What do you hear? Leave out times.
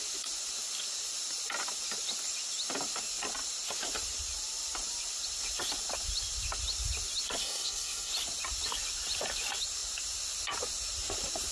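Outdoor background: a steady high hiss, with scattered short clicks and knocks throughout and a low rumble at times.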